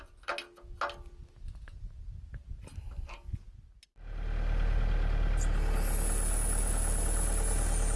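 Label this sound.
tractor engine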